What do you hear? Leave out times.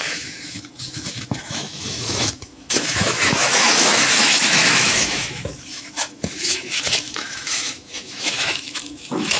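Fingers scratching, rubbing and tapping on a phone case held close to the microphone.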